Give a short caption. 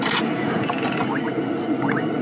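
Camera shutter clicking.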